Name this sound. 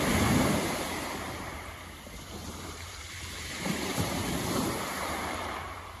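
sea waves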